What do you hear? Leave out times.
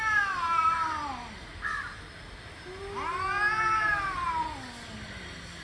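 Male cats caterwauling in an aggressive standoff before a fight.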